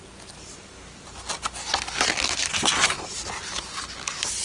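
Page of a hardcover picture book being turned: a brief papery rustle with a few crisp clicks about two to three seconds in.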